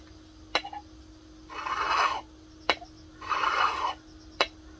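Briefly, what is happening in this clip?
Steel knife blade stroked along the side of a glass bottle to hone its edge: three scraping strokes, each set off by a sharp tick as the blade meets the glass.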